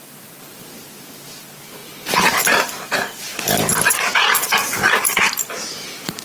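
A dog growling in play, a run of short rough growls starting about two seconds in, with a sharp click near the end.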